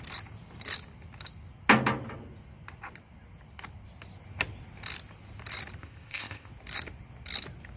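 Ratchet wrench clicking in short back-and-forth strokes, working a nut or bolt on a mower's self-propel gear drive. A few strokes come first, then a pause, then a steady run of strokes a little under two a second.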